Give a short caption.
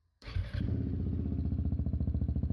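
KTM 690 SMC R single-cylinder engine starting through a newly fitted LeoVince Nero full exhaust.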